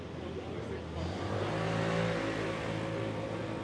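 A car engine speeding up as the car pulls away close by, with tyre noise on cobblestones. It swells to its loudest about two seconds in, then eases off.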